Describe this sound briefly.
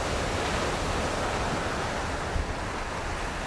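Sea surf washing onto a sandy beach with wind buffeting the microphone, a steady rushing with a low rumble that swells and eases.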